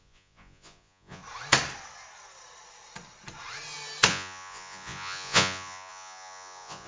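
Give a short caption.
Cordless nail gun firing nails into wooden framing: a quick run of lighter shots.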